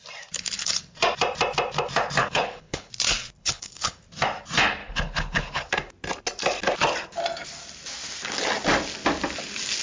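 Kitchen knife chopping a shallot and spring onions on a wooden cutting board, in quick, irregular strikes against the board. About eight seconds in, the chopping gives way to a steady sizzle of rice frying in a pan.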